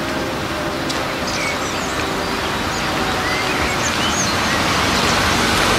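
Birds chirping over steady outdoor background noise, while a BMW 5 Series car drives up the street, its engine and tyres growing gradually louder toward the end.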